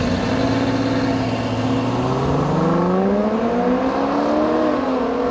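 Two SUVs launching hard from a standing start in a drag race, a 5.7-litre HEMI V8 and a supercharged 3.0-litre V6 at full throttle, their engine notes climbing in pitch and dipping as they shift up.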